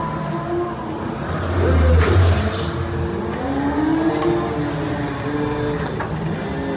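Electric drive of a Still FM-X14 reach truck whining as it drives and manoeuvres, its pitch rising and falling as it speeds up and slows. A short low rumble with a sharp knock comes about one and a half seconds in.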